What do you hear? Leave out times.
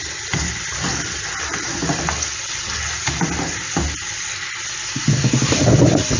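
Sauce-coated chicken wings sizzling in a frying pan while a silicone spatula stirs and tosses them, with scattered knocks and scrapes of the spatula against the pan.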